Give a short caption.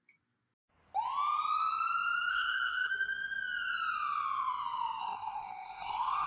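Emergency-vehicle siren in a slow wail.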